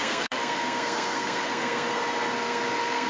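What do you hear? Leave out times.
1902 Robey cross compound horizontal steam engine running on compressed air.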